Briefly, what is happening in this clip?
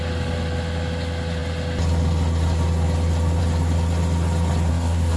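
CAT 259D3 compact track loader's diesel engine running steadily under load while it works a power rake through gravel.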